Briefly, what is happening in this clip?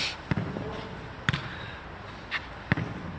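After a brief silence, a jokgu ball is kicked and bounces on the court in a rally.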